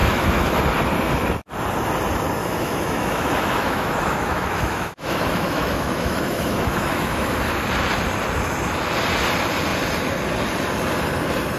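Handheld propane torch burning with a steady hiss as it scorches the carved wood surface, broken by two brief dropouts about one and a half and four and a half seconds in.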